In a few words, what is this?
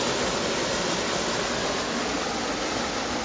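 stream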